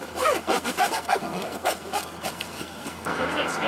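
Zipper of a fabric duffel bag being pulled in a series of short strokes, then a change to a steady outdoor background with faint voices near the end.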